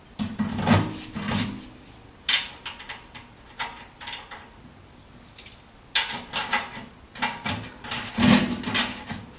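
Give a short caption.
Runs of rapid metallic clicking as a wrench tightens the nut on a concrete mixer's wheel axle.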